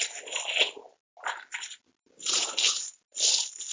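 Plastic wrap crinkling in four bursts as it is pulled open and peeled back from a wrapped loaf.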